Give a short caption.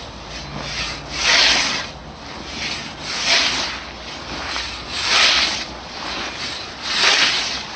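Hand scythe with a 90 cm blade mowing tall grass.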